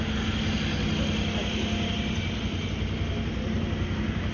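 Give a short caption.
Bajaj Pulsar NS200's single-cylinder engine running steadily, with its rear wheel spinning on the stand while the chain area is checked during a service.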